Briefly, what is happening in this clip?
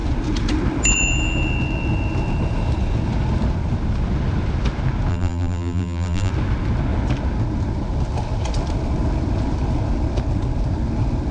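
Wind buffeting the microphone in a steady, heavy low rush, from riding into a headwind.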